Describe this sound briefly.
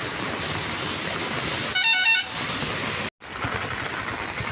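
Steady hiss of heavy rain on a road, with traffic splashing through standing water.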